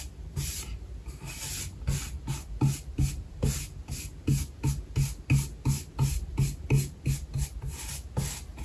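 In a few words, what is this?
brush on woodblock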